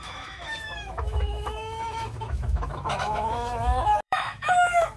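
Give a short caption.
Roosters crowing several times.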